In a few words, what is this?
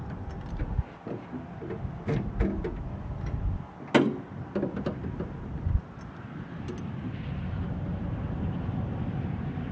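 tractor engine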